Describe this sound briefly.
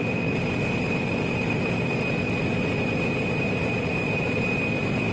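Steady engine-room machinery noise from a large 18-megawatt power-plant generator engine kept running, with a constant high-pitched whine above the drone.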